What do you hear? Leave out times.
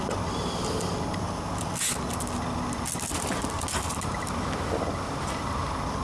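A small dog and a cat play-fighting on brick paving.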